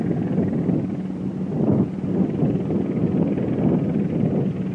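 A passing airplane's steady low engine drone under gusty wind buffeting the microphone, with a stronger gust about two seconds in.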